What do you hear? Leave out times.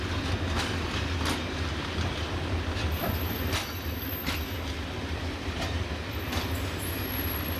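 Freight train of Falls-type hopper wagons rolling slowly past, steel wheels clicking and knocking over the rail joints.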